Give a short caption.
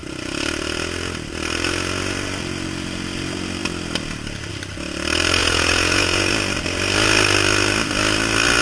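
Honda TRX450R quad's single-cylinder four-stroke engine running on a dirt trail, its pitch rising and falling over and over as the throttle is opened and closed.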